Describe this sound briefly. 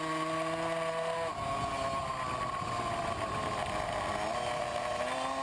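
Tuned 70cc two-stroke Puch Maxi racing moped engine at high revs, heard on board. The revs sag and climb again through the lap, and a lower note jumps up suddenly and drops back several times.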